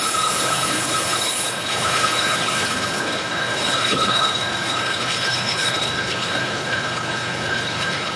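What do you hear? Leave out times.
Freight train rolling past with steady high-pitched wheel squeal over the rumble of the cars.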